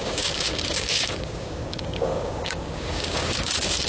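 Loose .357 Magnum cartridges clinking as they are fished from a jacket pocket and loaded by hand into the open cylinder of a Chiappa Rhino revolver. There are two runs of light metallic jingling, one near the start and one about three seconds in, with a single click between.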